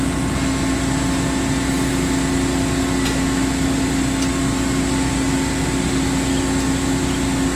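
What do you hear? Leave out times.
Heavy diesel machinery running steadily: a constant hum with several engine tones that drift slowly up and down in pitch.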